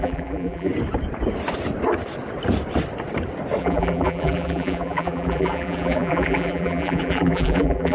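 Choppy sea water splashing and slapping against a plastic kayak as it is paddled through waves, with irregular sharp splashes and knocks and wind buffeting the microphone.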